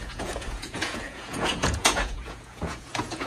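Quick, irregular footsteps and rustling of people hurrying along a carpeted hallway.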